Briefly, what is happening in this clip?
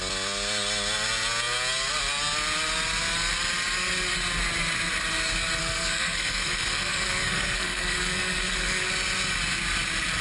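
Go-kart engine heard from onboard while lapping a circuit.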